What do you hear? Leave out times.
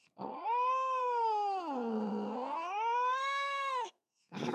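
A cat's long drawn-out yowls.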